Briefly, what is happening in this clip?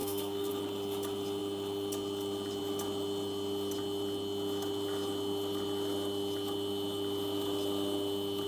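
Motor-driven polishing spindle running at a steady speed, with a steady hum of several tones and a faint high whine, while a watch case is held against the rim of its spinning wheel.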